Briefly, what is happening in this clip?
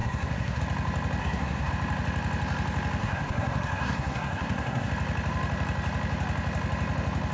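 Mobile rice huller running steadily while milling paddy: its engine gives rapid, even thumps under a steady high whine.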